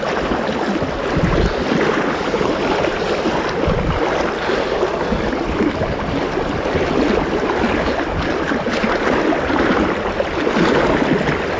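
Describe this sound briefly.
Steady rush of fast-flowing river water in a shallow riffle close by.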